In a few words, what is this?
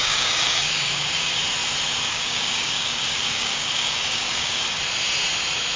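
brushless motor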